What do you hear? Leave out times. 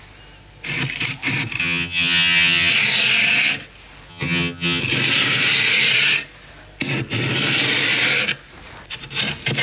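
Metal knife blade scraping thick frost off a freezer wall.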